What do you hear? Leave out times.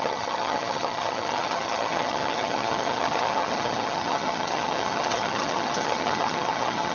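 Engine of a small single-engine propeller airplane idling steadily, heard from inside the cockpit.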